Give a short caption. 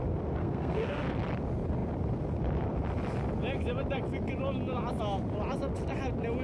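Loud, steady wind noise buffeting a phone's microphone, with the sea rushing below.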